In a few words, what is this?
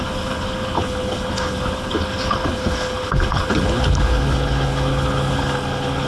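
trolling motor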